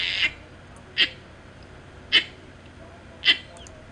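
Short breathy voice sounds: a longer one that ends about half a second in, then three brief ones about a second apart.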